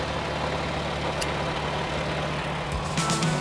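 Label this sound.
tractor engine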